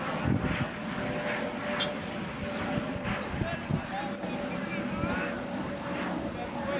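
Indistinct voices chattering over a steady background hum, with a couple of sharp knocks, one early and one near the end.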